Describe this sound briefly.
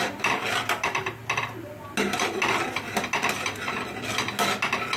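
Metal ladle stirring milk in a metal pot on the stove, scraping and clinking against the pot's bottom and sides in a quick, irregular run of knocks. The milk is thickening as custard powder mixed in cold milk is stirred in.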